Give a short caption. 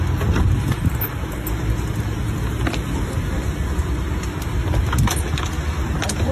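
Steady low rumble of a motor vehicle.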